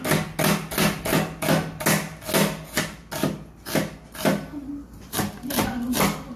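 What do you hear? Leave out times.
Meat cleaver chopping an onion on a plastic cutting board.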